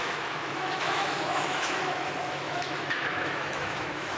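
Ice hockey rink ambience: spectators' voices around the arena with skating on the ice and a few light clacks of sticks and puck.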